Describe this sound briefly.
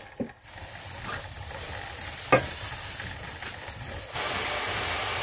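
Chopped kale sizzling in hot coconut oil in a stainless steel pan while being stirred with a metal spoon.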